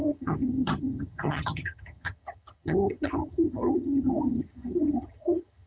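Pitched vocal noises coming through a participant's open microphone on a video call, in two stretches with sharp clicks between them. These are unwanted noises interrupting the class.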